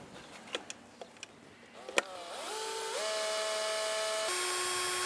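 Cordless drill held against a wooden fence bracket: a few light knocks and a sharp click, then the motor spins up into a rising whine, runs steadily, shifts pitch about two seconds later as the load changes, and stops suddenly.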